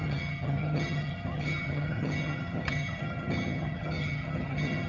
Hubli, Sri Gurunathrudha Swami Math, Bells & Co
India, Karnataka, Hubli, Sri Gurunathrudha Swami Math, Temple, Maha Shivaratri, Bells
25 February 2011, ~20:00